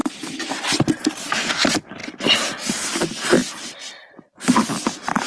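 Handling noise of paperback books being slid along and pulled from a shelf: irregular scrapes, rustles and light knocks, with one sharper knock about one and a half seconds in.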